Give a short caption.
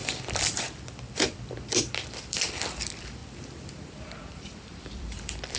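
Glossy slime squeezed and pressed by hands, giving irregular squelching pops as trapped air is pushed out.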